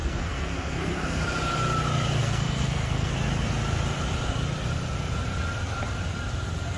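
Steady street traffic noise, with a faint high tone about a second in and again midway.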